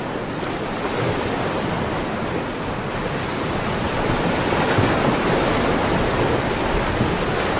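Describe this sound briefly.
Ocean surf breaking on a beach.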